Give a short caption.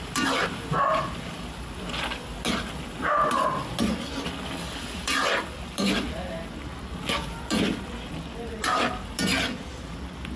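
A metal ladle stirring a tomato-sauce stew of chicken and vegetables in a metal wok. Its strokes scrape and clack against the pan at irregular moments, roughly a dozen in all, over a steady faint sizzle of the simmering sauce.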